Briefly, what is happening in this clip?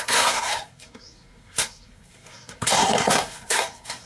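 Irregular clinks, taps and scrapes of a mason's hand tools working cement, mostly short and sharp with a few longer scrapes, over a low steady hum.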